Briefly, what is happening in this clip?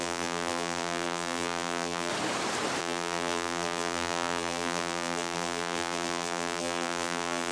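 Floodwater rushing down a street, a loud, steady rush of water.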